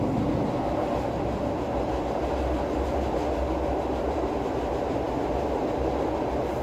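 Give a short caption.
Metrô-DF série 1000 electric multiple-unit train running steadily at speed, heard from inside the passenger car: an even rumble of wheels on rail.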